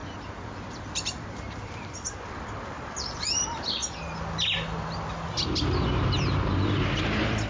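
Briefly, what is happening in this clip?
Small aviary finches chirping and calling, many short high tweets and quick rising and falling notes scattered throughout.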